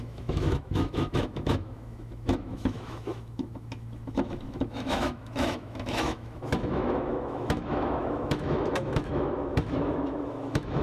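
Claw hammer repeatedly striking the thin wooden back panel of a cabinet to knock a hole through it: a loud, irregular series of sharp knocks, with a denser, more continuous scraping noise under the blows in the second half.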